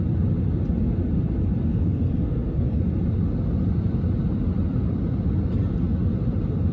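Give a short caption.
Airbus A320 cabin noise on final approach: a loud, steady, low roar of the engines and the air rushing past the airframe with the flaps extended, heard from inside the cabin.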